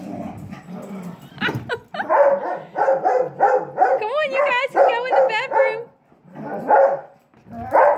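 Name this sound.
dog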